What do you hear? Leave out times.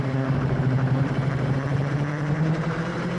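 Sport motorcycle engine heard from on board at track speed, over steady wind rush.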